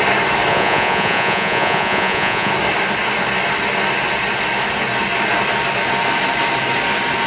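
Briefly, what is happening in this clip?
Thermomix running at speed 6, its blades chopping a packed bowl of vegetables and herbs into stock paste. It is a loud, steady whirring that starts abruptly and holds level throughout.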